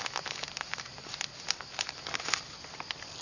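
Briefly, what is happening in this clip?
Wood fire crackling and popping under a clay cooking pot.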